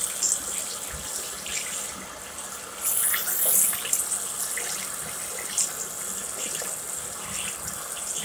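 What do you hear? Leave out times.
Water running steadily from a single-lever mixer tap into a Twyford Portman ceramic wash basin, splashing over a hand held under the stream.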